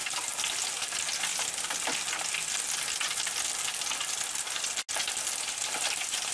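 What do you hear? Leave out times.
Battered king prawns stuffed with bacon deep-frying in a pot of hot oil.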